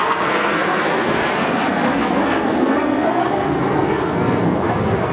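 Four Thunderbirds F-16 Fighting Falcon jets passing overhead in diamond formation, their engines making a loud, steady jet noise.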